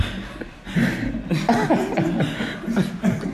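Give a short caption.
Men laughing and chuckling.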